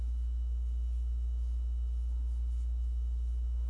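Steady low hum with no other sound standing out.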